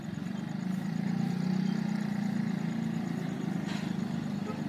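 Motorcycle engines running as motorbikes cross the tracks at a level crossing, a steady low hum that swells about a second in as one rides past close by.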